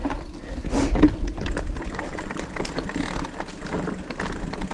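Mountain bike's freewheel hub ticking, with irregular clicks and rattles from the bike over rough ground.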